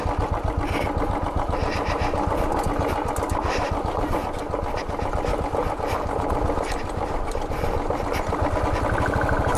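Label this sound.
motorcycle engine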